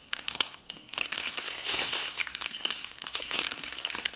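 A strip of small clear plastic zip-lock bags of diamond painting drills crinkling as it is handled and turned over: a dense run of small crackles that picks up about a second in.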